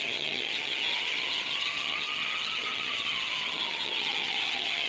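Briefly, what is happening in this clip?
A large flock of birds screeching and chattering together in a tree, a dense, steady wall of high-pitched calls.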